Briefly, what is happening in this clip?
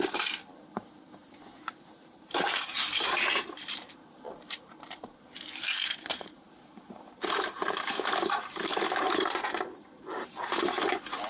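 Rustling, clicking and clinking of loose objects being handled and rummaged through in a car's interior, around the centre console and seats. It comes in irregular bursts with sharp clicks between them.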